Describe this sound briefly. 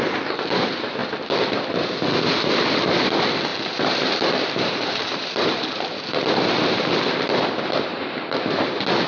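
New Year's Eve fireworks going off: many sharp bangs and pops in quick, irregular succession.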